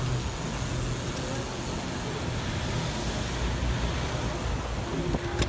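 Steady low rumble of air rushing past the microphone and road noise, recorded from a bicycle in motion on a city street with car traffic around it; a brief click near the end.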